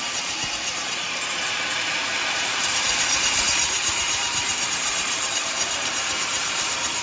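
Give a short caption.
Homemade band sawmill running and sawing lengthwise through an old coconut log, a steady rasping hiss.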